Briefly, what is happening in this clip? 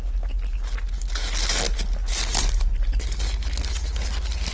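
Close-miked eating of a sushi burrito: bites and crunchy chewing through nori and crispy tempura, mixed with the paper wrapper crinkling and tearing as it is handled.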